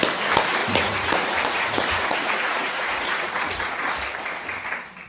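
Audience applauding, with one pair of hands clapping close to the microphone about three times a second. The applause dies away near the end.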